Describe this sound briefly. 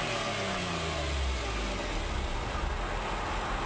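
Mercury Cougar's stock exhaust heard at the tailpipe.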